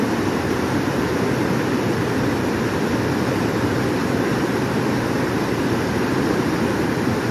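Fast-flowing river rapids rushing steadily.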